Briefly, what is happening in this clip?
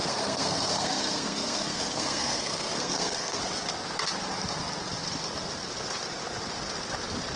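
Skateboard wheels rolling over stone paving tiles.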